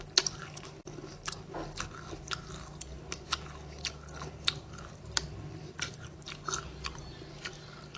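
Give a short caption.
Close-up chewing of a mouthful of crunchy cereal with granola clusters.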